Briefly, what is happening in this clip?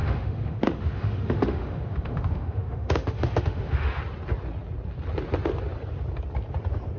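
Aerial firework shells bursting overhead in a dense, unbroken barrage of bangs and booms over a heavy low rumble.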